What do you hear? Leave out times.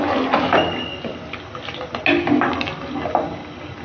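Wooden spoon stirring milk rice pudding (payesh) in a nonstick pot, the liquid sloshing, with a few sharp knocks of the spoon against the pot.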